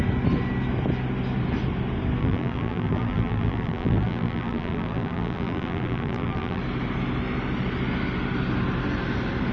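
Street traffic noise: a steady low engine hum with the even rush of vehicles.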